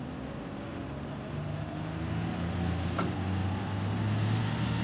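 Single-deck bus's diesel engine running as it drives past, a low hum that grows louder over the second half.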